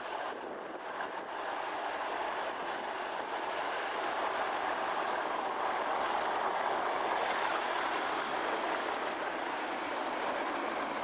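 Two Class 37 diesel locomotives, 37422 and 37424, pass at the head of an engineering train. The engine and wheel noise builds as they approach and is loudest about seven seconds in as they go by, with a brief high whine, then it carries on steadily as the train runs past.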